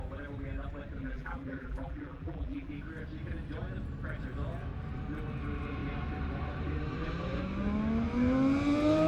Silverstone Circuit, Towcester, UK - british motorcycle grand prix ... 2021
moto two free practice three ... copse corner ... dpa 4060s to MixPre3 ...
East Midlands, England, United Kingdom, August 2021